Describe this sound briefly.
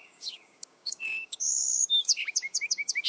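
Sparrows chirping.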